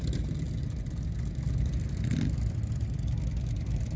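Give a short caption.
A large group of motorcycles, mostly V-twin cruisers, running at idle together in a steady low rumble.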